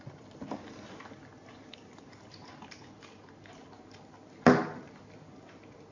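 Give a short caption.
Clinks of a dish on a hard tabletop as baby macaques handle jackfruit beside a plate.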